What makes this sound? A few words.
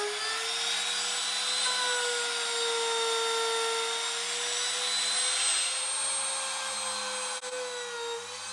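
router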